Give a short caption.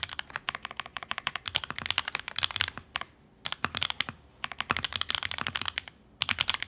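Typing on a GEON F1-88 raw-aluminium mechanical keyboard with lubed JWK ALS linear switches (nylon housings, POM stem), PBT keycaps and an FR-4 plate.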